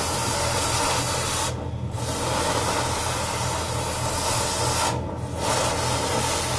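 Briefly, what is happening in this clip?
Oxy-fuel cutting torch hissing steadily as it cuts and gouges away old weld on a steel hydraulic cylinder pin support.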